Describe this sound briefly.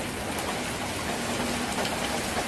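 Heavy torrential rain pouring steadily onto a wet road, paving stones, lawn and tree leaves, a dense even hiss with scattered sharper drop hits close by.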